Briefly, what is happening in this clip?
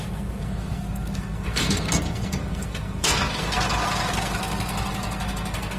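Steel service-body rear door being opened.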